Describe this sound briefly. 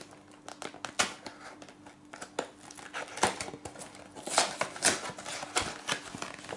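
A small cardboard box being opened by hand, its flaps clicking and scraping.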